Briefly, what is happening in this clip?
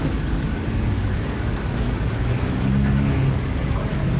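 Street traffic.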